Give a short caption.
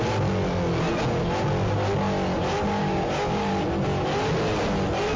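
Car engines revved hard again and again for an exhaust competition, very loud, the pitch rising and falling with each rev.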